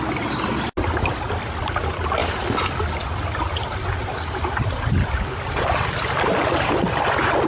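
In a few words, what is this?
splashing water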